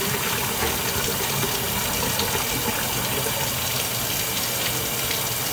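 Kitchen faucet running steadily, a continuous rush of water into the sink.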